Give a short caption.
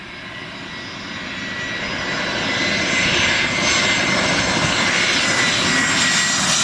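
Twin-engine jet airliners passing low on approach with landing gear down.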